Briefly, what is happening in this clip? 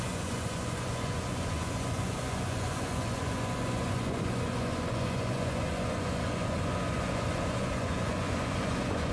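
John Deere 9870 STS combine harvester running under harvesting load, its engine and threshing machinery making a steady drone with several steady whining tones.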